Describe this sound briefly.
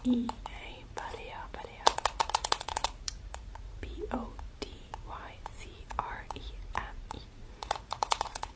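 Long acrylic fake nails tapping rapidly on the plastic lid and sides of a body cream tub, a quick run of light clicks. The tapping comes in bursts, with pauses between them.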